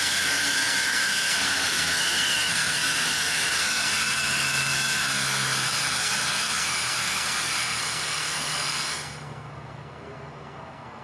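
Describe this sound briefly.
Electric ducted fan running at full power: a loud rush of air with a high whine that slowly falls in pitch.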